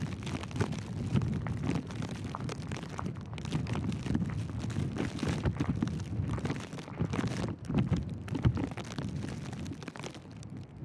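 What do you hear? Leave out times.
Blizzard wind gusting over the microphone in low rumbling swells, with walking footsteps crunching in fresh snow.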